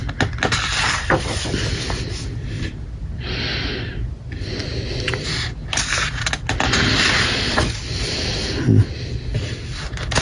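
Pages of a paper colouring book being turned by hand: faint swishes and rustles of paper, with a few light clicks and a soft thump as the pages are handled and laid flat.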